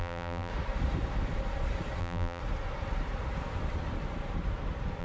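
Wind rushing over the microphone with a steady rumble of tyres on the road, from a road bike riding at race speed in a pack.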